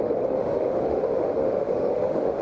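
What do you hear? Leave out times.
Steady rush of airflow over the onboard GoPro of a Raptor 1600 FPV model plane in flight. It is a dull, even noise with no engine or propeller tone in it.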